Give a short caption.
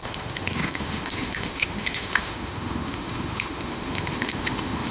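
Cat eating food out of a person's palm: close-up chewing made of many sharp crunchy clicks.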